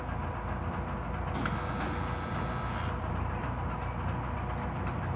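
Pile-driving rig running with a steady low machinery rumble. A brief hissing burst comes about one and a half seconds in and another near the end.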